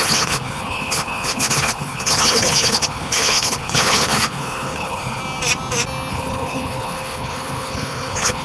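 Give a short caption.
Electric nail drill (e-file) running with a steady high buzz, broken by repeated short bursts of grinding noise as the bit works the acrylic nails.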